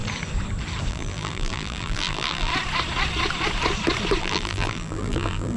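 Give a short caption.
Baitcasting reel being wound in during a lure retrieve.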